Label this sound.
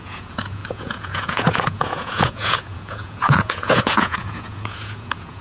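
scratching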